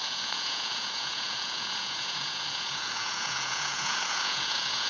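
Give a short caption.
Shortwave receiver hissing with steady static on the 20-metre amateur band, no voice on the frequency.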